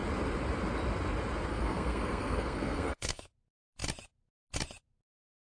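Shallow stream water rushing steadily over rocks, cut off abruptly about two and a half seconds in. Three camera-shutter clicks follow, each under a second apart.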